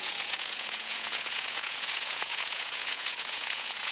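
A large fire burning and crackling: a dense run of small pops and snaps over a steady hiss.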